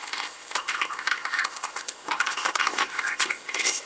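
Screwdriver undoing screws in the sheet-metal case of a UPS: irregular small metallic clicks and rattles.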